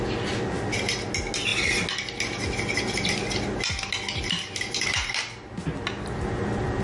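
Metal spoon stirring a thick yogurt dressing in a ceramic bowl, clinking and scraping against the sides in a quick run of taps that stops about five and a half seconds in, followed by a couple of light taps.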